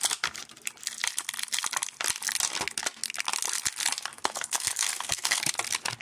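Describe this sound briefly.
Plastic toy packaging being torn open and crinkled by hand to unbox a small action figure.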